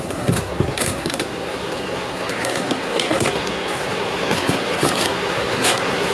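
Cardboard box flaps being handled and opened: scattered rustles, taps and scrapes, with a sharper tap a little past halfway, over a steady hiss.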